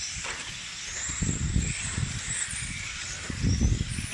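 Electric RC touring cars racing on an asphalt track: the high whine of their brushless motors and gears rises and falls as they accelerate and brake through the corners. Two low rumbles, about one and a half seconds in and again near the end, are the loudest sounds.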